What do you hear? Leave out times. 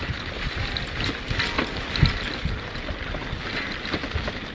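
Wind buffeting the microphone of a moving outdoor camera.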